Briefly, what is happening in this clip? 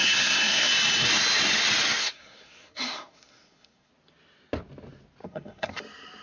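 Cordless drill boring through the boat's cabin side.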